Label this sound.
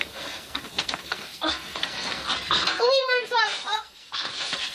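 girl's voice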